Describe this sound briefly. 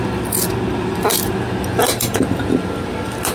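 A cockatoo playing with its toys.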